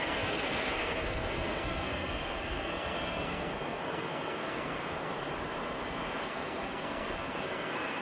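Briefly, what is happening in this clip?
Jet engines running steadily: first an easyJet Airbus airliner moving along the runway.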